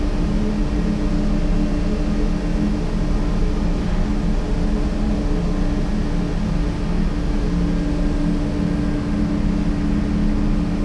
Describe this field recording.
interfering ventilation drones, (Sony PCM D50, Primo EM172)